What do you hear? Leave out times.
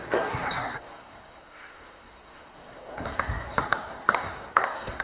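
Table tennis rallies: the ball clicking rapidly off paddles and the table in quick exchanges, in several bursts separated by short pauses between points.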